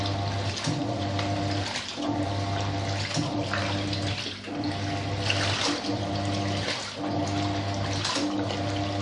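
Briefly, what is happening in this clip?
Hoover top-loading washing machine agitating a full load.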